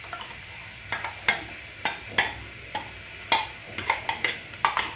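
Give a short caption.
Spatula scraping spinach puree off a plate into a pan of frying masala.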